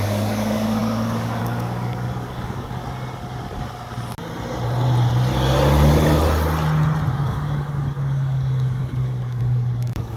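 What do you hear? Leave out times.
Ferrari California's V8 idling.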